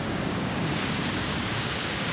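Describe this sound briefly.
Airflow buffeting a camera mounted outside a Jodel light aircraft in flight, over the low drone of its piston engine and propeller: a steady rushing noise that swells in gusts now and then.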